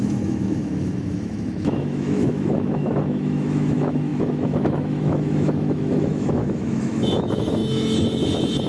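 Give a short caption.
Road and engine noise heard from inside a moving car, with wind rushing past.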